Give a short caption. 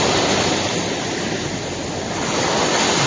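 Small ocean waves breaking and washing up a sandy beach.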